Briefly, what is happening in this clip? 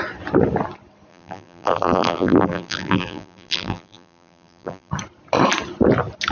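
Loud, close-miked mouth sounds of a person drinking water and eating pani puri: gulps, chewing and throaty bursts that come in irregular clusters with short pauses between them.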